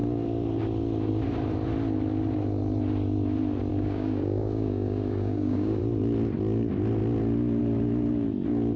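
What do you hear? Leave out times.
Off-road vehicle engine running under way over sand.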